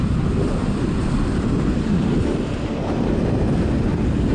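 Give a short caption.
Wind rumbling on a water-level camera microphone over the wash of sea water and breaking surf, a steady low rumble throughout.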